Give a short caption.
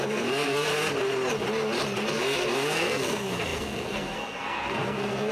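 Race car's engine revving up and down again and again as it drifts sideways up a mountain road, with tyres squealing. The sound changes abruptly a little past the two-thirds mark as the footage cuts.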